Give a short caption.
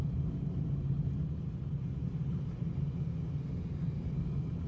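A car driving along an unpaved dirt road, heard from inside the cabin: a steady low rumble of the engine and tyres on the rough surface.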